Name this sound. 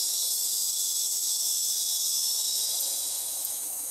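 cicada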